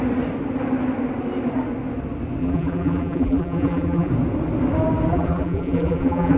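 Seoul Subway Line 5 train heard from inside the car: the steady rumble of the running train, with a hum of steady tones over it.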